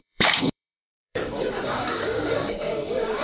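Two short, loud bursts of noise, each cut off sharply, then a moment of silence; from about a second in, a room full of people chatting and laughing over one another, with the odd clink of dishes.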